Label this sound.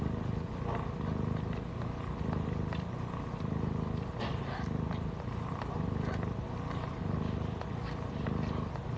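cat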